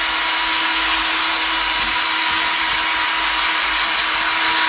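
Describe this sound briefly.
Cordless drill driver running at a steady speed with a mixing whisk held down in a bucket of liquid two-component polyurethane, an even, unchanging whine. The polyurethane is being mixed with its hardener, the whisk kept submerged to keep air bubbles down.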